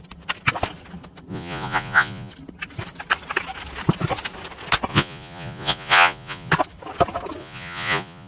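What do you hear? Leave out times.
Sped-up clatter of RC truck parts and hex drivers being handled on a wooden table: scattered plastic clicks and knocks with stretches of quick, dense ticking.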